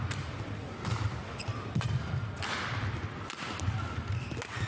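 Badminton rally: several sharp racket strikes on the shuttlecock, roughly one every second, with a few short squeaks, over the low hum of a large hall.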